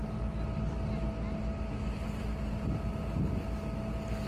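Harbour ferry's engine running steadily with a low rumble and a constant hum, with wind buffeting the microphone as the boat moves across the harbour.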